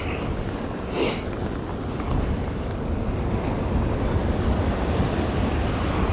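Sea waves washing and splashing against the rocks close by, with wind rumbling on the microphone; a short rush of surf about a second in.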